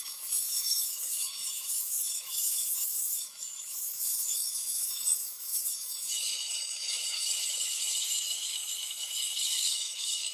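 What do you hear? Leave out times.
Steel sword blade ground flat against a running belt sander.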